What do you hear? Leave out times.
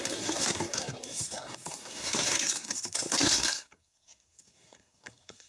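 Close rustling and crinkling of a fabric tote bag and plastic as a hand rummages among small toys inside it. There is one long noisy stretch.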